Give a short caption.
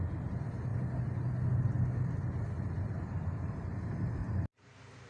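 Steady engine and road noise inside a moving passenger van's cabin.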